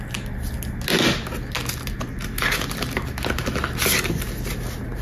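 Paper dollar bills and a clear plastic binder pocket being handled, crinkling and rustling, with scattered small clicks and one sharp clack about a second in.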